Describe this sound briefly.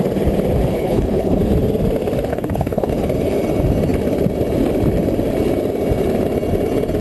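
Helicopter flying in and coming down to hover low overhead, growing louder.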